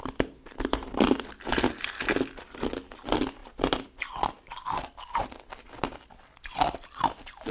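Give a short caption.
Frozen ice balls being bitten and chewed close to a clip-on microphone: a steady run of sharp, hard crunches.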